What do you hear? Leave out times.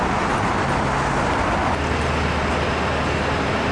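Busy city street ambience.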